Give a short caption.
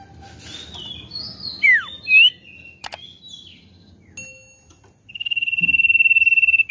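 Common iora calling: a few short whistled notes sliding up and down.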